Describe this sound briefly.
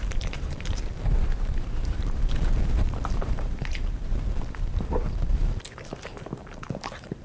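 Italian greyhounds biting and chewing popcorn from a hand.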